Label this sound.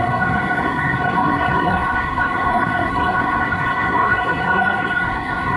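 siren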